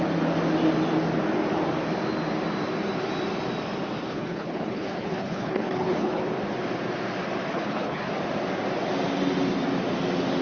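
Steady freeway traffic as cars pass close by: tyre noise and engine hum, with the hum of passing engines strongest near the start and again toward the end.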